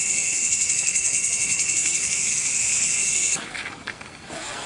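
A dense, steady chorus of crickets trilling in a fast pulse, with a second, lower steady insect tone beneath it, cutting off suddenly about three and a half seconds in. After the cutoff there is faint outdoor background with a few short, high chirps.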